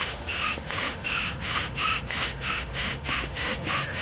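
Bow-drill fire-lighting: a wooden spindle spun back and forth by a bow, grinding and squeaking in its hearth board in an even rhythm of about three strokes a second.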